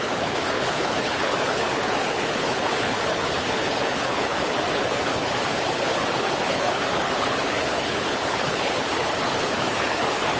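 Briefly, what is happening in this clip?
Water from an indoor fountain cascading over artificial rocks: a steady, loud rushing splash that does not change.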